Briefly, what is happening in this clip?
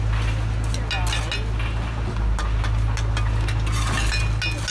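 Steel bricklaying trowels scraping mortar and clinking against bricks as they are set and tapped into place. There are scattered sharp clinks.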